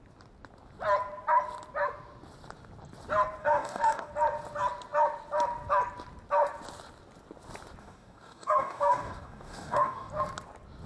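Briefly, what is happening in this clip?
A hunting dog barking in four bouts of quick, evenly pitched barks.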